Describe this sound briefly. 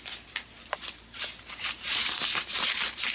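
Thin disposable plastic gloves being handled and pulled on.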